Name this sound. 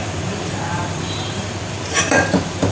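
spoon stirring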